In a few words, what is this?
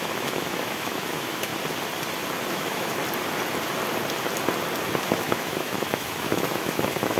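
rain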